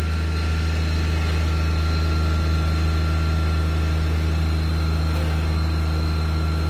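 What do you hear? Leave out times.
John Deere Z994R diesel zero-turn mower engine running steadily.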